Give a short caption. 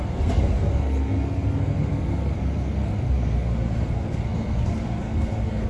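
City bus running, heard from inside the passenger cabin: a steady low rumble of engine and road noise with a faint engine hum.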